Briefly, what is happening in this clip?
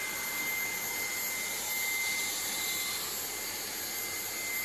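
Lefant robot vacuum cleaner running: a steady whir of its motor and brushes with a constant high whine.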